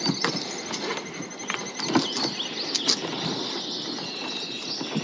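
Scattered knocks, clicks and rustling of pack gear being handled and shifted on a mule's pack saddle.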